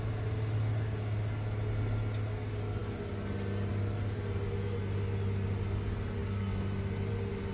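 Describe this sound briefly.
Tractor engine running steadily while the tractor is driven, heard from inside the cab as a low, even hum.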